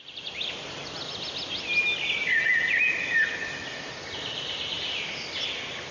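Birds singing and chirping over a steady outdoor hiss, fading in from silence: quick trills and short gliding whistled notes, busiest about two to three seconds in.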